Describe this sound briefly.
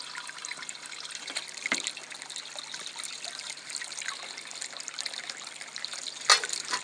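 Water splashing and trickling in a stock water tank as hands wash in it and a metal coffee pot is filled.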